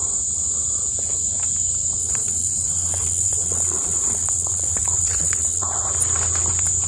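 A steady high-pitched chorus of insects, with faint footsteps on a dirt path.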